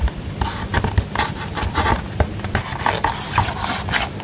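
Hands handling a cardboard Blu-ray digipak: an irregular string of soft scrapes, rubs and light taps of card against card and fingers.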